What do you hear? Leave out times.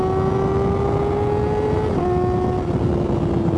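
Kawasaki ZX-25R's 250 cc inline-four engine revving.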